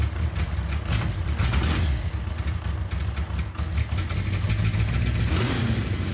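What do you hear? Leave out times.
The electric starter cranks the 1981 Honda CB650's air-cooled inline-four in two bursts with a short break between.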